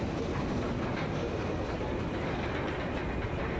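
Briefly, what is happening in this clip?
Roller coaster chain lift clattering steadily as the train climbs the lift hill.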